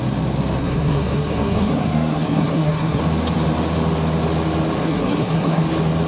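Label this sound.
aircraft engine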